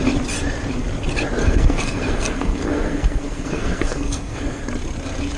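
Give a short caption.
Mountain bike rolling fast down a dirt trail: continuous tyre noise on dirt with rattling clicks from the bike. Several low thumps come as it hits bumps.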